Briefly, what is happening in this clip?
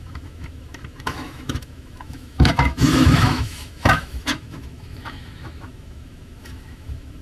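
Pen scratching on a pine board as it traces around a plastic power point box, with the box and board shifted and knocked on a wooden bench.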